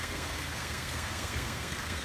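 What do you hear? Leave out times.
Steady outdoor background hiss with a low hum, broken by a few short sharp clicks.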